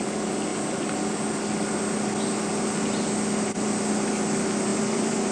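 A small engine or motor running steadily with a constant hum, over an even hiss.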